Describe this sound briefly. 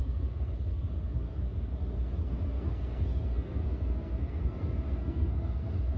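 R179 subway car running between stations, heard from inside the car.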